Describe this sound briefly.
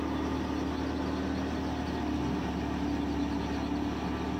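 Home-built miniature wheat thresher running: its small motor and spinning pulley give a steady mechanical hum and whir. The pitch and tone change abruptly a few times.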